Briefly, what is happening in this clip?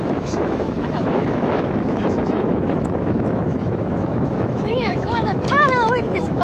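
Wind buffeting the camcorder microphone in a steady rush, with indistinct voices around.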